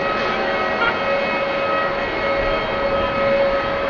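Boeing 787 Dreamliner jet airliner climbing out after takeoff. Its engines give a steady rushing noise with a steady whine running through it.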